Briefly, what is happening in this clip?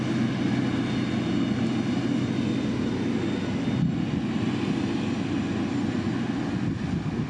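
Heavy diesel engine of road-construction machinery running steadily at working revs, a continuous low drone over the whole stretch.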